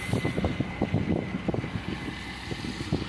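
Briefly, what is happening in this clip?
Wind buffeting the microphone in irregular thumps over a low steady rumble from a Konstal 805Na tram set running on the track at a distance.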